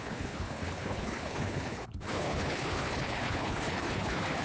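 Mountain stream rushing over boulders: a steady rush of whitewater, broken by a brief drop-out about two seconds in, after which it is a little louder.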